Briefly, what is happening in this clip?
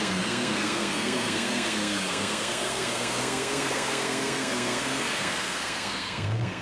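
Alcohol-burning engine of a New Holland 8260 light super stock pulling tractor idling.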